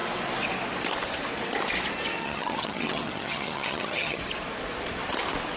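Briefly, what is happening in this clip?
Tennis rallying on a hard court: sharp racket strikes on the ball.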